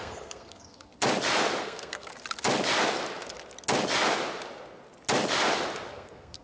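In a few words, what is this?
rifle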